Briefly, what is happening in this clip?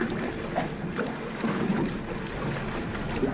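Wind and water sounds around a small boat at sea, a steady noise with faint scattered knocks and splashes.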